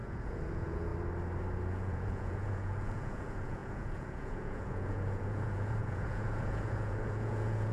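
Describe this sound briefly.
2014 Ford Fiesta ST's turbocharged 1.6-litre four-cylinder engine heard from inside the cabin at track speed. Its drone climbs in pitch through several pulls, with short breaks between them.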